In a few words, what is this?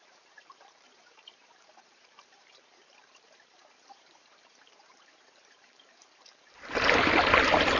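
creek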